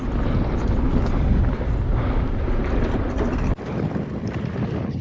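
Mountain bike ridden fast down a rough trail: wind rushing over the microphone, with heavy rumble and many short clatters as the bike runs over bumps. The low rumble drops away suddenly about three and a half seconds in.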